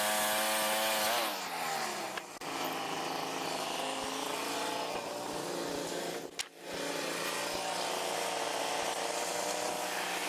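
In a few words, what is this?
sawmill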